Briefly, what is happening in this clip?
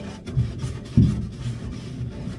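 A cloth rubbing back and forth over the Kombi's bare steel inner side panel, wiping it clean with acetone before sound deadening is stuck on. Irregular scrubbing strokes, with dull knocks and thumps from the panel and van body.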